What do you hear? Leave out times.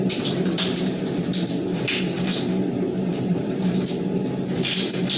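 Water running from a kitchen tap and splashing, with irregular louder splashes.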